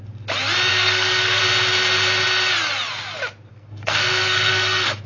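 Small electric power drill running in two spells: a run of about three seconds whose whine falls as it winds down, then a shorter run of about a second that stops abruptly, taking screws off the old differential gear.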